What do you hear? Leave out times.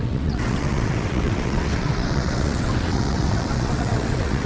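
Wind rumbling on the microphone at the water's edge.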